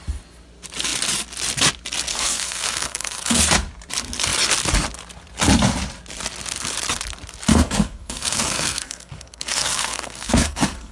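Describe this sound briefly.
Clear plastic bags crinkling and rustling in repeated bursts as bagged shirts are handled and shuffled, with a few light knocks among them.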